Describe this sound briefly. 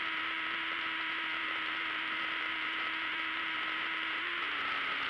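600 cc racing motorcycle engine under heavy wind rush, heard from an onboard camera.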